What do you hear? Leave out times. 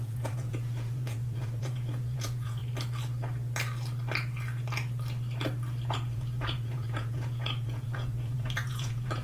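A person chewing and biting sauce-coated boneless fried chicken close to the microphone, with many short wet clicks and crunches scattered throughout. A steady low hum runs underneath.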